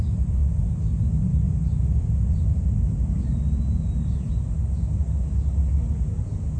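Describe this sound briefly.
Steady low outdoor rumble of background noise, with faint high bird chirps a few times.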